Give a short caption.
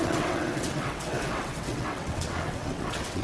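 A horse's hooves striking the arena footing in an irregular run of soft beats.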